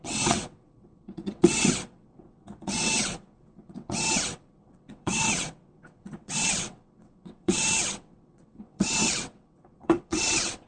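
Hitachi DB3DL2 cordless screwdriver driving small screws into a graphics card, in about ten short whirring runs roughly a second and a quarter apart, played at triple speed.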